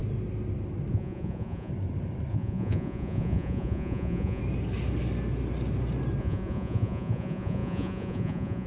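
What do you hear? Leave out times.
Car engine and tyre noise heard from inside the cabin while driving on an asphalt road.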